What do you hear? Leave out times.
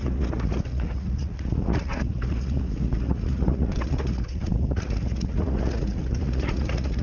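Wind buffeting the microphone of a mountain bike's ride-along camera, with the tyres rolling over dirt and rocks and the bike rattling in a steady stream of small knocks.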